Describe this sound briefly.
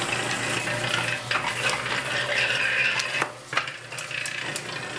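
Antique (1880s–1900) metal planer, belt-driven by an electric motor, running steadily while planing cast iron: a continuous metallic clatter and rattle of the reciprocating table and gearing over a steady hum.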